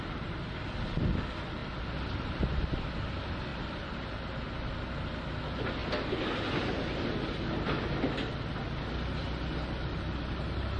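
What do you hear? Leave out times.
A car driving, heard from inside the cabin: steady road and engine noise.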